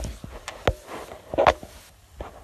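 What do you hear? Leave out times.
About six sharp taps and knocks at uneven intervals from a handheld phone or tablet being handled and tapped. The last few come closer together and carry a short ringing tone.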